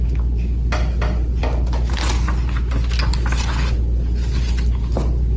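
Pages of a paperback children's book being handled and turned, a run of soft, irregular rustles and scrapes that stops near the end, over a steady low hum.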